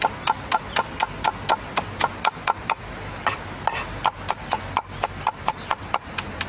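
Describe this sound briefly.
Knife chopping on a wooden chopping board, plausibly garlic cloves. A few separate cuts come first.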